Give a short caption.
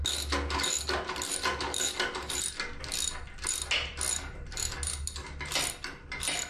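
Ratchet spanner clicking in quick runs, with short pauses, as the nuts on the coil-spring suspension studs of a 7.25-inch gauge locomotive chassis are tightened.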